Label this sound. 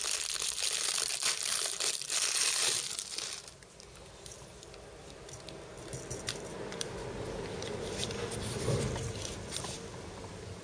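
plastic wrapper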